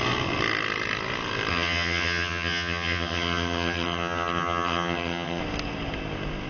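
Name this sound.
dirt bike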